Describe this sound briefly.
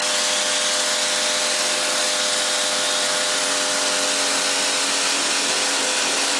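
Kärcher electric pressure washer.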